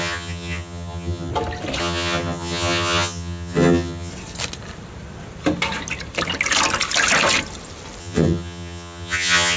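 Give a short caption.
Water splashing and sloshing in a metal basin in several bursts as pieces of raw beef are washed by hand.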